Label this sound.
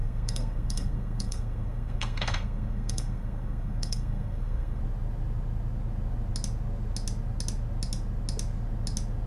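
computer mouse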